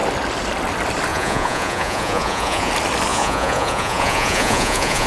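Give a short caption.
River flowing steadily, a continuous rushing of water.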